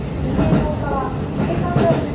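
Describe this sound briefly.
Diesel railcar running along the track, heard from inside the car: a steady engine and wheel rumble with occasional clacks over rail joints.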